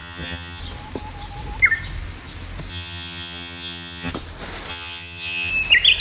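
Wild songbird singing clear whistled notes. A sharp chirp comes about two seconds in, and near the end a longer held whistle breaks into a quick flourish of higher notes.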